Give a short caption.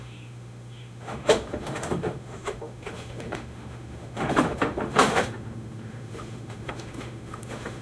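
Defroster ducts being worked loose and pulled out from under a car's dash top by hand: scattered clicks, knocks and scraping of plastic on metal.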